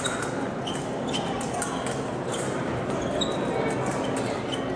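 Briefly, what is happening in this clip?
Fencers' footwork on the piste.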